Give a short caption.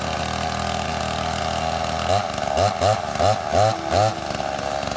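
Two-stroke chainsaw engine on a motorized bicycle being pull-started.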